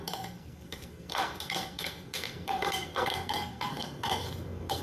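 Metal spoon scraping and tapping against a clear bowl, knocking minced garlic seasoning into a glass container: a dozen or so irregular clinks and scrapes.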